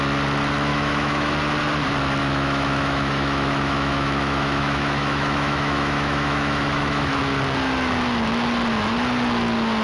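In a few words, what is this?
motorcycle engine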